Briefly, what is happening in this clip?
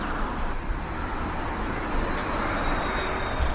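Airliner engines running on the airfield: a steady noise.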